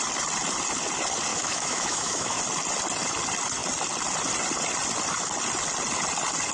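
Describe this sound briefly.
Steady rush of churning, foaming water, an even hiss that keeps up without a break.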